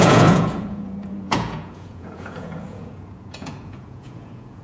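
Magnetic sheet-metal folder clanking as its beam and clamp are worked. There is a loud metal clank just after the start that rings away, a second, smaller clunk about one and a half seconds in, and a few light clicks near the middle.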